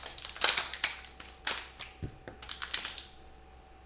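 Black foil trading-card pack torn open and crinkled by hand: a run of sharp crackles that thins out in the last second.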